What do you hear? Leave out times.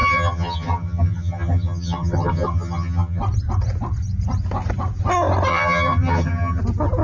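A flock of hens clucking continuously while feeding, with about five louder, higher calls spread through, over a steady low hum.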